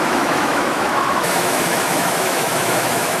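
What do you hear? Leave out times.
Steady rushing hum of a subway station platform with a Midosuji Line train standing at it, its equipment and fans running.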